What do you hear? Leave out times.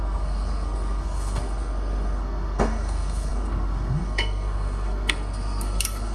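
Spoons and kitchen containers clinking and tapping now and then over a steady background hum, while seasonings are spooned onto cut beef.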